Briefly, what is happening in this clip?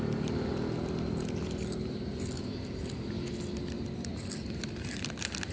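Cats crunching dry kibble.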